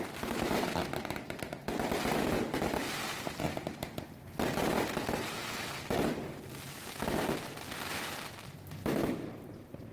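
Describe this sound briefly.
Aerial fireworks bursting overhead amid a dense, continuous crackle of firecrackers, with clusters of louder bangs.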